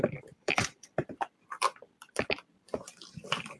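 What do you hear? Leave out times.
Small cardboard box being handled and turned over in the hands: scattered light rustles and taps.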